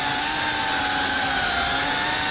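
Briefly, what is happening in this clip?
FPV drone's brushless motors and propellers whining, heard from the camera on the drone itself, over a steady hiss of prop wash. The whine's pitch wavers up and down with the throttle as it flies.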